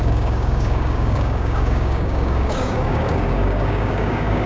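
Scania CN270UB city bus heard from inside the passenger cabin while running: its diesel engine gives a steady low drone. About halfway through, the engine note drops and a brief hiss sounds.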